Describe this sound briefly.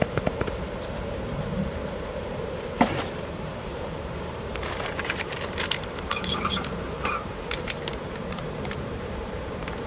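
Small clicks and rustling of items being handled at a folding camp table.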